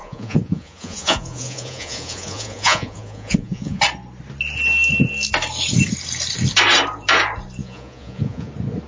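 Metal spatula scraping and clacking on the steel griddle top as shallow-fried egg foo young patties are slid under and lifted off, in a run of irregular scrapes and knocks. A brief, steady high tone sounds about four and a half seconds in.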